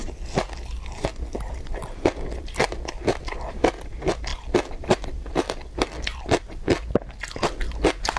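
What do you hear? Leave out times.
Crushed ice coated in matcha powder being bitten and chewed: a dense, continuous run of crisp crunches.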